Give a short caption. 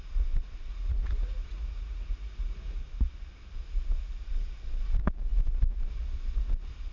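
Uneven, gusting low rumble of wind on the camera microphone, with a few scattered knocks from walking through thick undergrowth.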